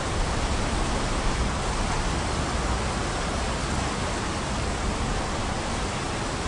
Cologne - starting rain and thunder
After several days of sunny weather, today's sky gives a preliminary taste of autumn: it is dark, grey and rainy. The recording captures the moment, when a heavy rain starts and thunder rolls.
25 August 2009, 09:20